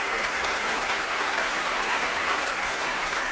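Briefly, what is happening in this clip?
Concert audience applauding at the close of a live orchestral performance.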